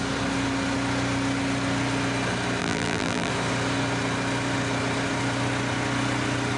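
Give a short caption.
Diesel engine of a Cat 226 skid-steer loader running steadily.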